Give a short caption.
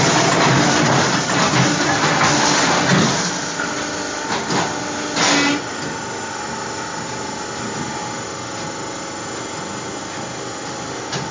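Concrete paver block making machine running: a steady motor hum with repeated knocks and metal clanks of the mould and pallet during a moulding cycle.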